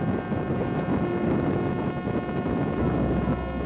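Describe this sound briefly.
Parrot Disco fixed-wing drone's electric pusher-propeller motor running at a steady high-pitched whine while the drone climbs after take-off, heard from the onboard camera.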